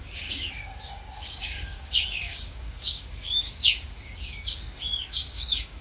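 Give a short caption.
Small birds chirping, many short high calls in quick succession.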